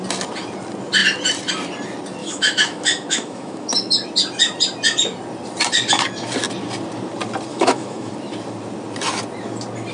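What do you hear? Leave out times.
Quick runs of short, high chirps, typical of a small bird calling, coming in several bursts. A few soft knocks of wooden twigs against the board fall between them, over a faint low hum.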